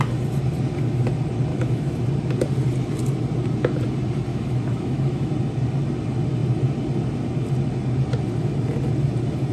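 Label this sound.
kitchen appliance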